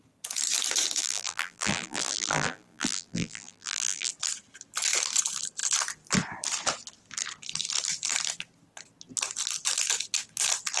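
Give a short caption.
Shiny foil wrappers of Bowman's Best baseball card packs crinkling and rustling as they are handled and cut open with scissors. The sound comes in repeated irregular bursts with sharp snips and clicks.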